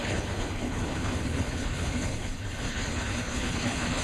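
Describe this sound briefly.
Intermodal freight cars rolling past on the main line: a steady rumble of steel wheels on the rails as trailer-carrying spine cars and double-stack container well cars go by.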